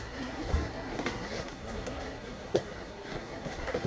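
Gloved hands turning and stirring potting soil mix in a wading pool: a faint rustling of soil, with a few soft clicks.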